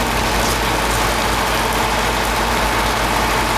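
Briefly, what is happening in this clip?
Steady drone of heavy machinery running at the worksite: a low hum with a fixed whine over it, unchanging.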